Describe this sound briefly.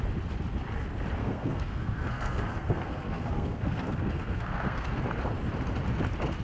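Wind buffeting the camera microphone, with mountain bike tyres rumbling over a dirt singletrack on a downhill run.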